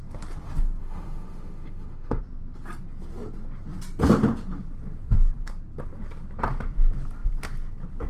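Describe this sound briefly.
Cardboard shipping case being cut open and hobby boxes unpacked and stacked on a glass counter: scattered knocks, taps and rustling with a few louder thumps.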